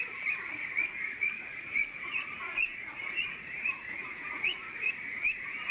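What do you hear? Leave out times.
A large flock of Pekin ducks calling without a break, many quacks overlapping into a dense chorus.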